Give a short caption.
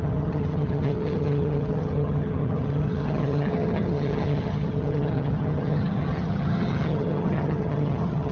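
Amphibious excavator's diesel engine running steadily, with a steady whine over it that drops out briefly now and then, and a few faint knocks.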